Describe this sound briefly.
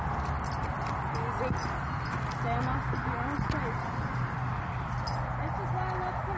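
Horse moving on loose dirt, hooves clopping, over a steady background noise.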